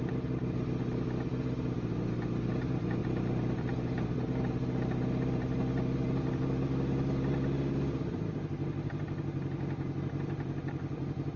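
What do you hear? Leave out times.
Motorcycle engine running while riding.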